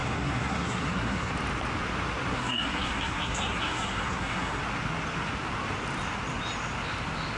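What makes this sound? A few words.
traffic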